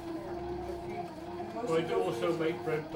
neoscenes: Rod's bread maker